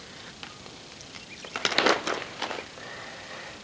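A metal tool scraping and crunching against lumps of partly coked bituminous coal, in a short run of gritty scrapes about two seconds in, with quiet around them.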